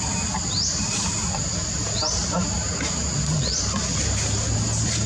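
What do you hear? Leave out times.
Steady high-pitched insect drone.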